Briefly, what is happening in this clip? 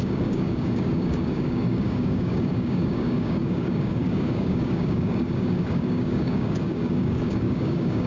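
Cabin noise of a Boeing 767-300 taxiing: a steady low rumble from the jet engines at idle and the airframe rolling along the taxiway, with a thin, faint high tone over it.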